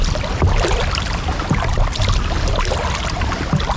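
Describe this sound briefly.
Water rushing and rippling along a sea kayak's hull as it is paddled over calm sea, over a low rumble.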